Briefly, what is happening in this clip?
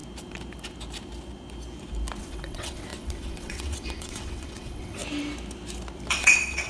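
Glue stick rubbed over paper tabs, a faint scraping with small ticks.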